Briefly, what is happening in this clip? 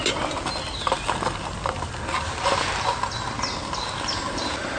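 A carved wooden spoon knocking and scraping against a steel mug of boiling water as a boiled egg is fished out.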